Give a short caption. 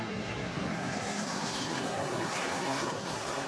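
A pack of V8 stock cars racing on an oval, many engines running together at speed.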